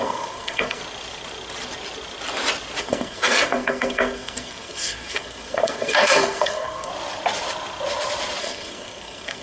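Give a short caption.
Hand work on a stopped antique engine's flywheel and shaft: irregular metal-on-metal clinks, a few ringing briefly, mixed with rubbing and scraping.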